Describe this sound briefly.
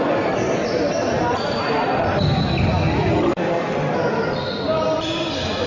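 Futsal game sound in a sports hall: the ball being struck and bouncing on the wooden court, sneakers squeaking, and players' and spectators' voices echoing.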